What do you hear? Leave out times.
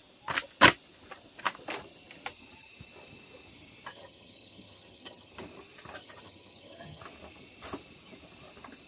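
A few sharp knocks and clicks.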